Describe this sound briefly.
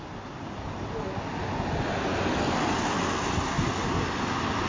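Diesel engine of a heavily loaded cargo truck straining up a steep climb: a loud, deep, steady drone.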